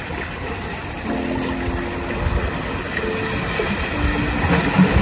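Ocean water washing against the jetty rocks, with wind rumbling on the microphone. Faint droning tones come and go from about a second in.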